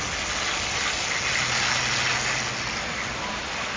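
Steady outdoor background noise, with a low engine-like hum for about a second and a half in the middle.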